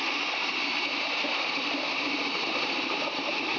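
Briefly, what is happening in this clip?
Corded electric drill with a mixing rod churning render in a plastic bucket.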